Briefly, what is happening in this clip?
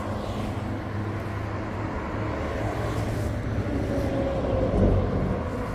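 Road traffic on a highway: vehicles passing.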